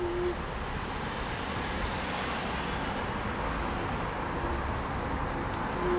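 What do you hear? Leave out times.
Road traffic noise: a steady rumble of passing vehicles.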